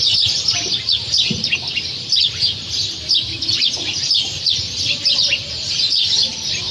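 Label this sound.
bird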